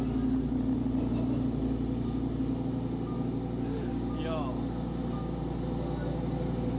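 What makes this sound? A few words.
car engine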